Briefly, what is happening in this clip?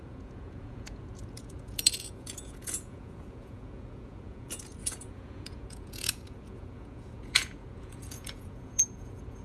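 Small metal lock parts clicking and clinking as a Dorma 3003 pin-tumbler cylinder and its key are handled and taken apart over an aluminium pinning tray: scattered sharp ticks.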